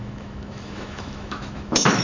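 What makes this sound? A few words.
cartridge case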